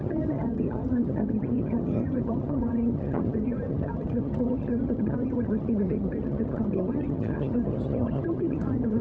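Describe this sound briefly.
A radio news voice playing inside a car cabin, too muffled to make out, over the car's steady engine and road noise.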